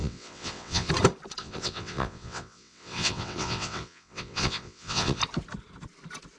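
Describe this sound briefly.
Thin sheet-steel gusset plates and steel F-clamps being handled and tightened against a steel tube on a workbench: an irregular run of metal knocks, clicks and scrapes.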